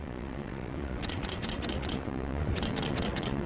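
Camera shutters firing in rapid bursts of about four frames, twice, over the low rumble of an electric-locomotive-hauled passenger train approaching on a steel bridge, growing louder.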